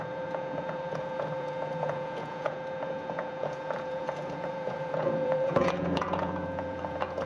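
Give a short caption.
Industrial shredder running with a steady hum, its steel cutter discs knocking and scraping against used oil filters.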